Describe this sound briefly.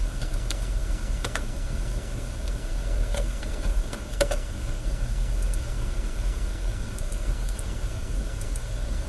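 Scattered computer keystrokes and clicks.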